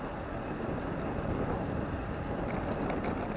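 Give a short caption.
Steady wind rush on the microphone of a camera riding on a moving bicycle.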